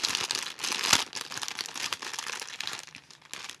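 Thin clear plastic bag crinkling as hands open it and rummage through the paper cards and stamps inside. It is busiest in the first second and a half, with one sharp crackle about a second in, then quieter handling.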